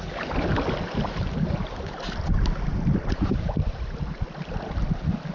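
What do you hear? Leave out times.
Creek water rushing and splashing, with wind buffeting the microphone as irregular low rumbles and a few small clicks scattered through.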